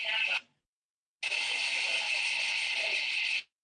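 Microdebrider and suction running during endoscopic sinus surgery, heard as a steady high whirring hiss through a computer speaker and a video call. It cuts out twice, for under a second each time.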